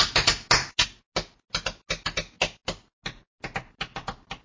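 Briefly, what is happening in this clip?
Small neodymium magnetic balls clicking as blocks of them snap together and are set onto a build.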